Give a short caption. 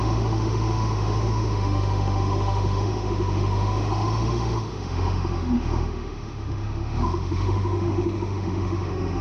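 Diesel engine of a JCB backhoe loader running under load as its front bucket pushes into a heap of soil.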